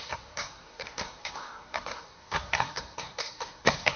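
A run of quick, irregular sharp taps and knocks, about four a second, with a couple of louder hits near the middle and near the end.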